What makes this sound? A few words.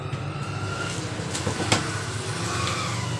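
engine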